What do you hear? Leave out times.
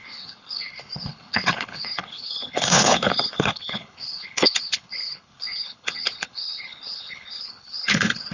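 Plastic toy fruit and vegetables being cut with a plastic knife on a plastic cutting board, pulled apart and put into a plastic basket: scattered clicks and clacks with a few longer scraping rasps. Crickets chirp steadily in the background.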